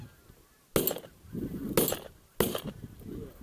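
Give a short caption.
Geese honking.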